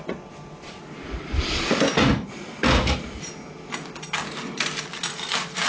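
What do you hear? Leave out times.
Crunching toast and sharp knocks of a large kitchen knife on a cutting mat as a toasted BLT sandwich is pressed together and cut in half, in several scattered bursts.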